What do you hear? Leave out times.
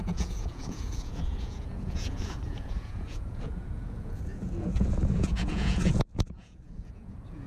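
Wind buffeting the microphone of a moving action camera, a steady heavy rumble, with indistinct voices now and then.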